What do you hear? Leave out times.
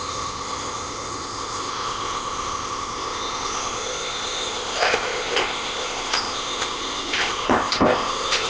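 Steady electrical hum with a few close, high, steady tones from a running Maiden VT230 AC drive (variable-frequency drive) under test.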